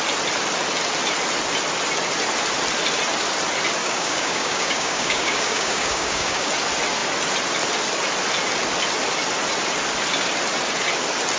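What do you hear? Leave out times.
Heavy rain falling steadily, a dense even hiss with individual drops standing out here and there.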